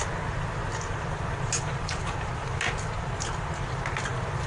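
A metal spoon and fork clinking a few times against a bowl of meatball soup and noodles, short faint clicks, the clearest about three seconds in and near the end, over a low steady hum.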